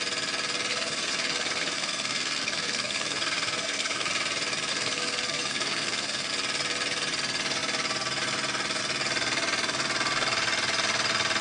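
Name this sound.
model steam engine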